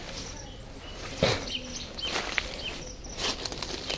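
Footsteps rustling through long grass and brushing foliage, with short bird chirps in the background.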